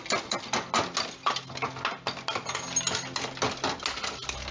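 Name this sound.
hammer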